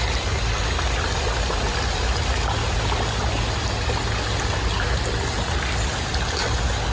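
Steady faint rushing outdoor background noise with a low rumble underneath and a few faint ticks.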